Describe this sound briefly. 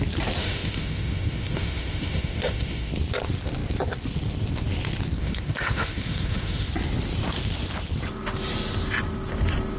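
Scattered clicks, taps and rubbing of things being handled, over a low steady hiss.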